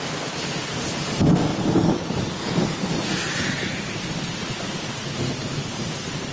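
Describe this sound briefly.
Thunderstorm.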